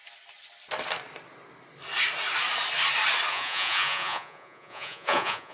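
A towel rubbed and pressed across a darbuka's plastic drumhead, a steady scuffing for about two and a half seconds, massaging the freshly heated head to ease its tension. A softer stroke comes about a second in, and one sharp knock near the end.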